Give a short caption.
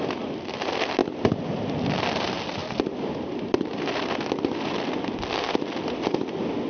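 Fireworks display.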